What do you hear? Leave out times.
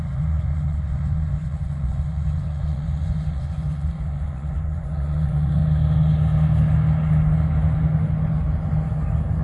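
Claas Crop Tiger 40 combine harvester running steadily while harvesting dry maize.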